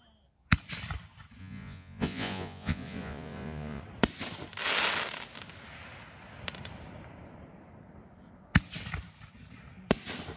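Tannerite 4-inch, 60-gram canister firework shells going off from a rack: six sharp bangs at uneven intervals, each followed by a rumbling echo, with a second-long hiss about four and a half seconds in.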